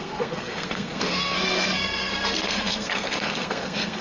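Young children's high voices calling out and chattering indistinctly, with several voices overlapping and growing louder from about a second in.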